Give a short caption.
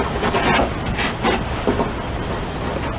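A rag rubbing on a wooden tabletop, wiping away excess wood glue.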